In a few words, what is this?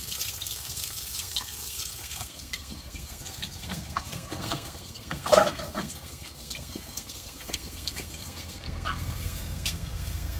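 water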